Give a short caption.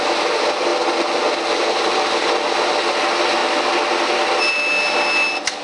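Laser cutter running as it cuts a sheet: a loud, steady whir of its fans with a low hum.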